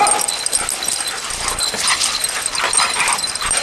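A dog whimpering faintly in a few short whines, with a soft click near the end.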